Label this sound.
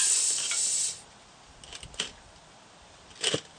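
tire air leak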